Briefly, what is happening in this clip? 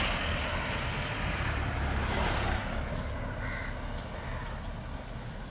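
A motor vehicle passing on the road.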